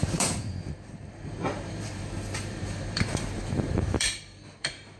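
A heavy butcher's cleaver chopping into a beef rib section on a wooden block, giving a series of sharp chops. The loudest chop comes about four seconds in.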